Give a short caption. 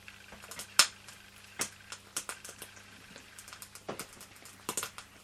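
Scattered light clicks and taps of a small metal model steam traction engine being handled, turned in the hands and set down on a wooden bench, over a faint steady hum.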